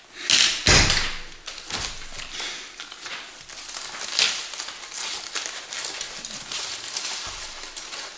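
Two sharp knocks about half a second in, then aluminium foil crinkling and crackling as a foil-wrapped sandwich is unwrapped by hand.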